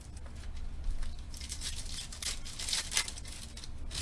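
Foil wrapper of a Panini Select basketball card pack being torn open and crinkled, in a run of short rips about halfway through and another near the end.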